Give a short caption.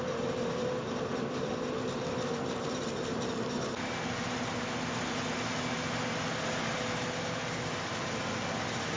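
John Deere self-propelled forage harvesters chopping maize, with tractors running alongside: a loud, steady mechanical drone with a constant low hum.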